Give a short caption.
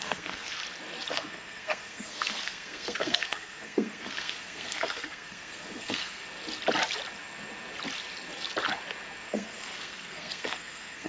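Wooden rowing boat being rowed along a calm river.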